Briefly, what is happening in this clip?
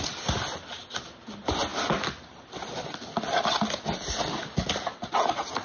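A cardboard shipping box being opened by hand: flaps scraping and folding, and crumpled brown kraft packing paper rustling, with scattered knocks.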